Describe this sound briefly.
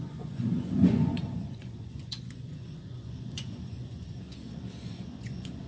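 Eating noises: scattered sharp wet clicks of chewing boiled buffalo skin.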